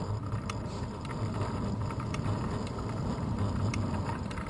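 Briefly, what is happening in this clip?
Riding noise from a bicycle on asphalt, picked up through a handlebar-mounted GoPro Hero 2 housing: a steady low rumble and wind, with many small rattles and clicks from the bike and mount.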